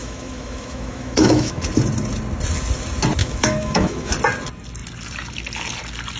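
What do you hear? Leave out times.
Chicken wings sizzling on a grill grate, with sharp clicks and knocks of metal tongs against the grate as they are turned.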